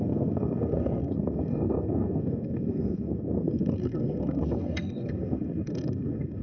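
Spinning fishing reel cranked steadily to retrieve line: a continuous low rattling whir from its gears, with a few brief higher clicks.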